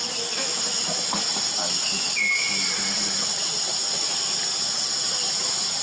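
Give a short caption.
Steady, high-pitched drone of an insect chorus.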